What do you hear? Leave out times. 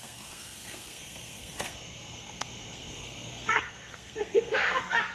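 Model rocket motor firing on a rocket-powered toy car running along a string line.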